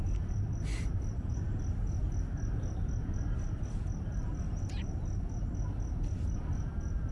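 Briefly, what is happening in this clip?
An insect trilling steadily in fast, even high-pitched pulses over a steady low outdoor rumble.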